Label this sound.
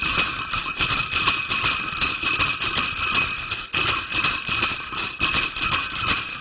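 sleigh bells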